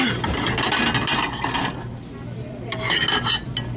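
Ceramic mugs clinking and knocking against each other and the metal store shelf as they are handled. There is a quick run of sharp clinks, a short lull just after halfway, then a few more clinks, over a low steady hum.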